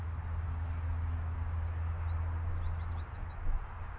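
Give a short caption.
Steady rumble of distant highway traffic.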